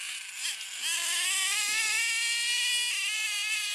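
HPI F4.6 two-stroke nitro engine in an RC monster truck at full throttle: a high, buzzing whine that climbs about a second in, holds at high revs, and shifts slightly in pitch near the end.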